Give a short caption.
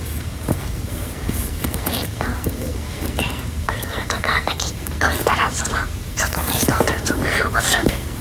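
A young woman whispering softly on and off, over a steady low hum.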